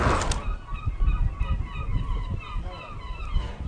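Many birds calling faintly in the distance, short repeated honk-like calls over a low wind rumble. Wind noise on the microphone is heard at the start and cuts off about half a second in.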